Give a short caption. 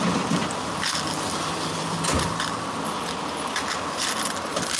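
Inside a car: jangling and clicking handling noises over a steady cabin hum.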